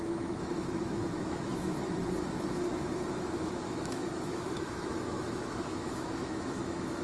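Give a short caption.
Steady cabin noise in a Boeing 747-400 taxiing: the engines and airflow give an even hum with one constant droning tone.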